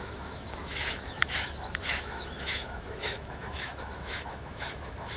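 FURminator deshedding tool drawn through a German Shepherd's thick coat: a series of short, soft scraping strokes, about two a second, pulling out loose undercoat.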